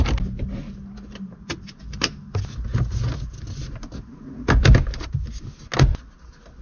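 Plastic shifter-surround trim panel on a Honda Civic Si EP3 being pressed back into the dash by hand, its clips snapping home with three sharp clicks in the second half. Lighter clicks and taps come before that as the parts around the shifter are handled.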